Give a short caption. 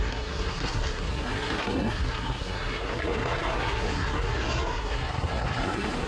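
Mountain bike ride down a rough dirt trail heard from a camera on the bike or rider: heavy wind rush on the microphone over the rattle and knocks of tyres and frame on the bumps.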